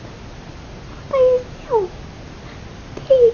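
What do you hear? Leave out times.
A 4-month-old baby's short cooing squeals: four separate calls.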